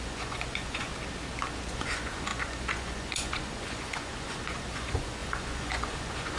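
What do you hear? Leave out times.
Small scattered clicks and light rustles of a hard plastic cover and wires being handled and pressed against a plastic RC truck chassis, over a low steady hum.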